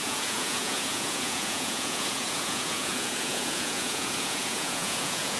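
Small waterfall cascading over rocks, heard close up: a steady, loud rush of water.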